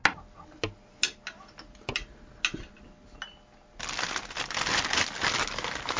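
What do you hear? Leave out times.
Hand tools clicking and knocking on a marine diesel engine while the worn alternator belt is being changed.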